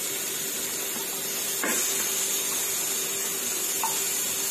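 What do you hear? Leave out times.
Raw chicken breast pieces sizzling in a hot double-sided grill pan on a gas stove, a steady hiss, as they are laid in to grill.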